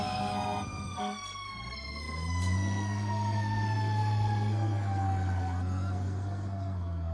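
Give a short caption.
Fire trucks responding with sirens.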